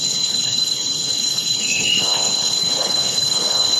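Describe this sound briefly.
Steady, high-pitched chorus of insects.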